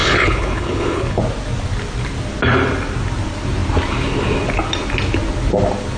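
Close-miked eating of spicy fire-chicken noodles: slurping and chewing, with chopsticks clicking against the bowl. One sharp knock about two and a half seconds in is the loudest sound.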